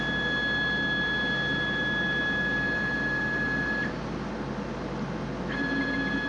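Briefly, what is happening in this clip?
Stratasys Dimension BST 768 3D printer's stepper motors whining at a steady pitch as the machine moves its head and platform to check that the model base is level. The whine stops and restarts several times, briefly shifting to a higher pitch, over a steady machine hum.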